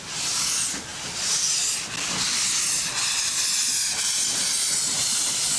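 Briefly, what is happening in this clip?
Peckett 0-4-0 saddle tank steam locomotive pulling away with its train.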